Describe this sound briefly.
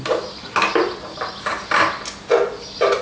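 Scattered knocks, clicks and clatter of hard items being handled in an engine bay while topping up engine oil.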